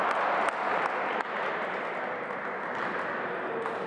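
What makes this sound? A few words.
table tennis ball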